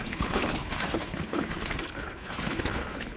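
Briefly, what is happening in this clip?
Wind rumbling on an action camera's microphone, with knobby tyres crunching over a dirt and root forest trail and the bike rattling, as a Specialized Kenevo e-mountain bike descends at speed.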